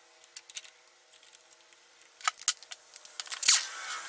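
Light metallic clicks and clinks of a scooter's CVT variator parts being fitted by hand onto the crankshaft. The clicks are sparse at first, with a few sharper ones in the second half.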